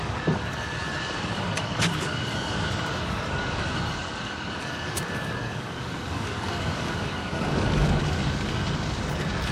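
Gasoline catching fire around a wooden rowboat: a low whoosh swells up about seven and a half seconds in as the fuel ignites, over steady background noise. Before it come a few sharp knocks and clinks from the gas can and chains.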